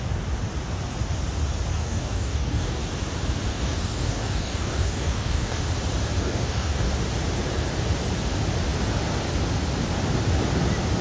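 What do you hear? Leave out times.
Heavy ocean surf breaking and washing in: a steady rush of noise with a deep rumble underneath.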